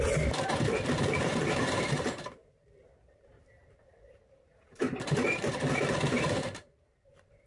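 Sewing machine running in two short bursts, about two and a half seconds and then nearly two seconds after a pause, stitching a folded hem of fabric and lining.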